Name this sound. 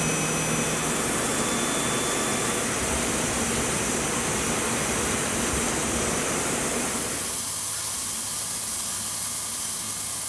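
CNC mill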